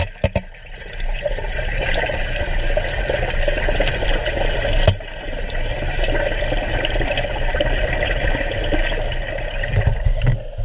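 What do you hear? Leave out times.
Muffled underwater sound of a pool: a steady rush of churning water and bubbles from freestyle swimmers kicking and stroking past, with a few sharp knocks.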